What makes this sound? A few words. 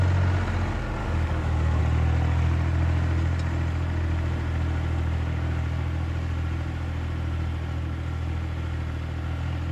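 tractor engine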